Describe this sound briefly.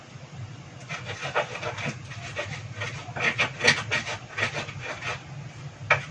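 Pestle grinding spices in a cobek (Indonesian mortar): irregular rubbing and scraping strokes as the spices are worked into a paste.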